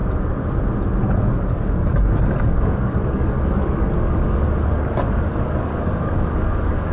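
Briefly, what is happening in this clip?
Steady road and engine noise of a moving car, picked up by a windshield dashcam's microphone inside the cabin.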